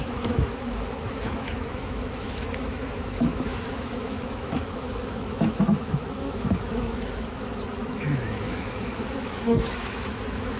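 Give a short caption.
A swarm of honey bees buzzing in flight around a hive box they have just been shaken into, a steady hum with a few sharp knocks scattered through it.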